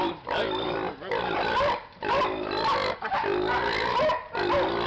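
A 140-pound hog squealing loudly over and over in long, pitched squeals broken by short gaps, as a catch dog holds it by the head.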